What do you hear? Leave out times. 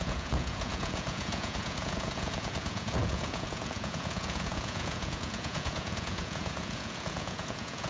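Many machine guns firing at once in a continuous barrage of automatic fire, with no pause.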